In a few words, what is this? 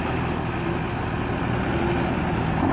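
engine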